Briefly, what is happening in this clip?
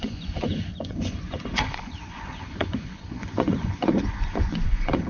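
Light irregular clicks and knocks of a fishing rod and reel handled just after a cast.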